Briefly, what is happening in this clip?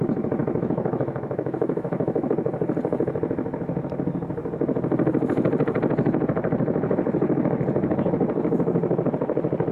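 Helicopter hovering with a long line hanging below it.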